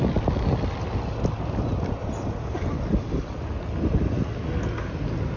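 Wind buffeting the microphone while cycling: a steady low rumble with short gusty bumps throughout.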